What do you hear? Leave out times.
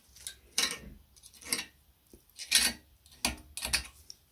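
Compressed-air gravity-feed paint spray gun spraying.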